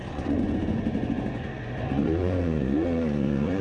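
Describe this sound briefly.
Dirt bike engine on the trail.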